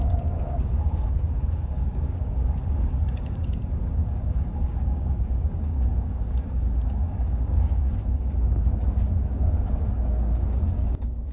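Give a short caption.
Inside a Hino RM 280 coach on the move.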